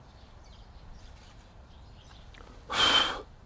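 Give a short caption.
Stainless steel fire pit's ash tray sliding out with two metal scrapes.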